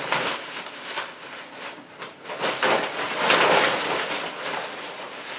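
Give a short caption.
Rustling of a polyester stroller bag as a folded umbrella stroller is slid into it, with a few light knocks of the stroller frame.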